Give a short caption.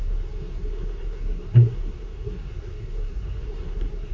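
Stock 2006 Jeep Wrangler TJ driving over rutted, dried mud, heard from a camera mounted by its front wheel: a steady low rumble broken by knocks as the tyres and suspension go over ruts.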